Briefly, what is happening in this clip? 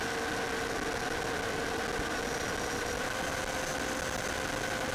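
RC model airplane's motor and propeller running steadily, heard loud through the onboard microphone with rushing air. The motor's pitch steps up and down slightly several times as the throttle changes.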